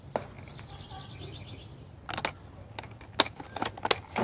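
Stiff plastic lure packaging being pried open by hand: a series of sharp clicks and crackles starting a little over two seconds in. A bird chirps in quick repeated notes in the background about a second in.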